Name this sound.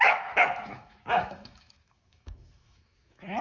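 dog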